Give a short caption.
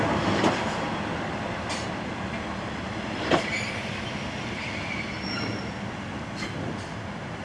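Steel wheels of a Pacer diesel railbus squealing on curved track: several high, steady squeal tones over a running rumble.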